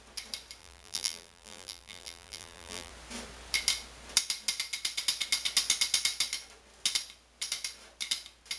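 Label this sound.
plastic toy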